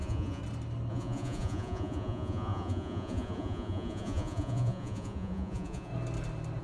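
Cabin sound of a 2009 New Flyer DE62LFA diesel-electric hybrid articulated bus under way: a steady low hum from its Cummins ISL diesel and Allison EP-50 hybrid drive, with road noise. The hum swells and eases slightly.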